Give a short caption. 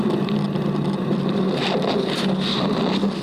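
Off-road buggy engine running steadily with a constant drone and the rattle of the buggy over a dirt track.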